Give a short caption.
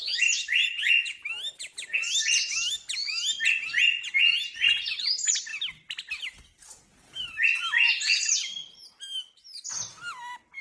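Himalayan bulbul singing in repeated bouts of quick, bubbly, high warbling phrases.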